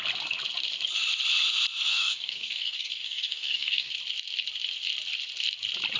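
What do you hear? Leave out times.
A scuba diver's regulator heard underwater.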